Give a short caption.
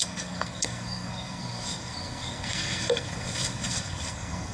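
Small axe chopping and splitting sticks of kindling on a log: a handful of sharp, irregularly spaced wooden chops and cracks, over a low steady drone.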